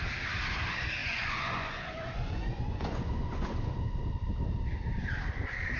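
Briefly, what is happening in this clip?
Electric go-kart's motor whining, its pitch rising and falling with speed, over tyres squealing through the corners on the polished indoor track floor.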